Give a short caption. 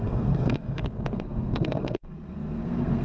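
Off-road vehicle engine running while driving over a rough dirt and gravel track, with frequent knocks and rattles from the bumpy ground.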